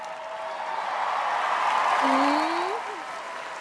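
Studio audience applauding and cheering, swelling to a peak midway and then fading, with one voice whooping upward in pitch about two seconds in.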